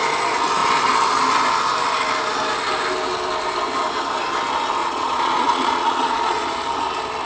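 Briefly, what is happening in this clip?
Märklin gauge 1 BR 80 model steam locomotive running round its track, its motor and wheels whirring steadily. The sound fades in the later part as the train moves off.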